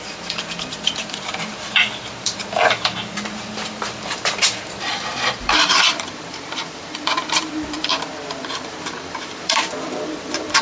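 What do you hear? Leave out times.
Scattered clicks, taps and knocks of small hard parts being handled and set down on a wooden board.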